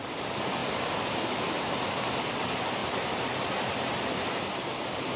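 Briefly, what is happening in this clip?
Rain-swollen, muddy stream pouring over rapids and small falls: a steady, even rush of water.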